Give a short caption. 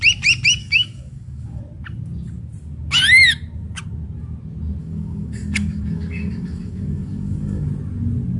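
Ashy drongo singing.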